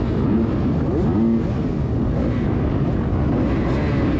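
Motocross dirt bike engine revving hard, its pitch rising and falling several times over a steady rush of noise.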